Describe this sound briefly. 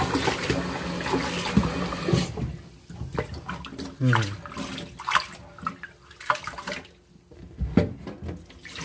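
Tap water running as rice is washed by hand. The flow stops and starts a few times, with short knocks in the gaps.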